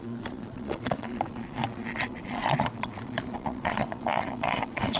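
Camera handling noise: cloth rustling against the camera, with scattered small clicks and scrapes, over a faint steady low hum.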